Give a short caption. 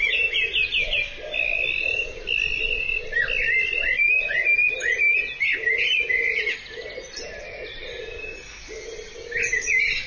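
Birds chirping and singing, with rapid trills and quick repeated sweeping notes.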